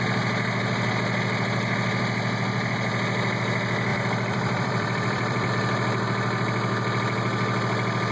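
Kubota B1700 HSD tractor's small three-cylinder diesel engine running steadily, heard from inside the closed cab.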